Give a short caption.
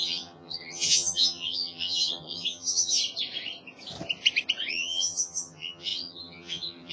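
European goldfinches twittering and chirping without a break: a fast stream of high chirps mixed with short rising whistles.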